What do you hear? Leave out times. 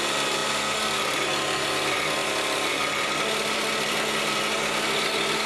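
Small electric motor of a mini 8-in-1 hobby machine running as a table jig saw, the blade cutting thin wood, with a steady hum.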